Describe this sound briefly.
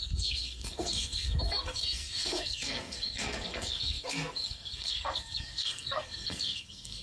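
Chickens clucking.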